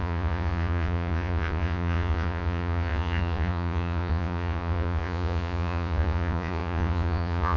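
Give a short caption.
A flock of ducks quacking.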